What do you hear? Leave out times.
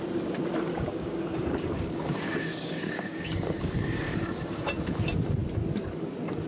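Boat motor running steadily with wind on the microphone as a false albacore is fought on a spinning rod.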